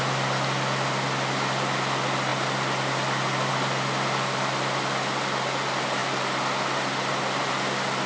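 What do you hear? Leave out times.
Steady rushing of running stream water, with a low steady hum underneath.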